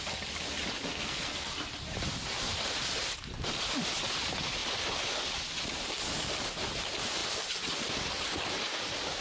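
Wind buffeting the camera microphone over the hiss and scrape of a snowboard riding on snow, a steady rushing noise with a low rumble. It cuts out for a moment near the end.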